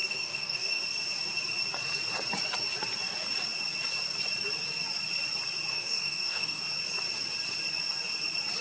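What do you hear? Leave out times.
Insects droning steadily in a high, even pitch, holding two constant tones throughout.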